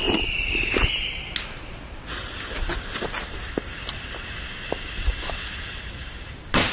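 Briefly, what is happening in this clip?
A fireworks battery being set off.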